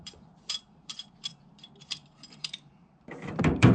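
Sharp metallic clicks, two or three a second, of hand tools and metal fittings as a hose fitting on a fuel transfer pump is tightened. About three seconds in comes a louder, rougher clatter lasting about a second.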